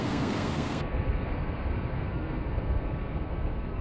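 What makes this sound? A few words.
noise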